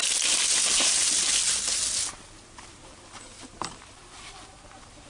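Heap of paper-twist snappers (bang snaps) pouring out of a plastic bowl onto a wooden stump: a dense rustling patter for about two seconds, then a few scattered light clicks.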